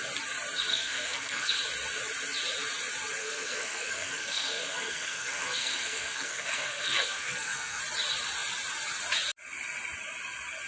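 Brass hex nuts handled on a steel bench, with light scattered clicks over a steady background. Near the end it cuts abruptly to a steady machine sound, a lathe running.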